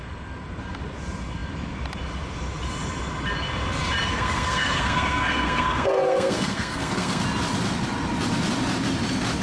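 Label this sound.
freight train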